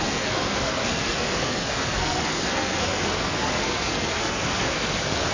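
Muddy floodwater of the flooded Swat River rushing past in a loud, steady torrent.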